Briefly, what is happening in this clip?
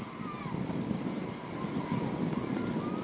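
Wind rushing and buffeting on the microphone while riding a swinging chair carousel, surging and easing as the ride swings. A faint, wavering high whine glides up and down beneath it.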